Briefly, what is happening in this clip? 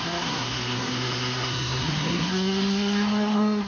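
Toyota JZX's 1JZ straight-six engine running hard under drifting, heard from inside the cabin, its pitch rising and falling with the throttle.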